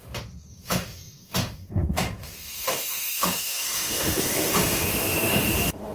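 Several metal knocks and clinks as a rusty chain link is set into a homemade pipe forge. Then the forge's gas burner is lit and runs with a steady, loud hiss that builds over a couple of seconds and cuts off abruptly near the end.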